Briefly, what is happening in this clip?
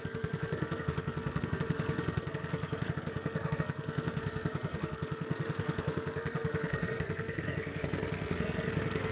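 Small single-cylinder boat engine with a recoil starter, running steadily with a fast, even beat and a steady hum.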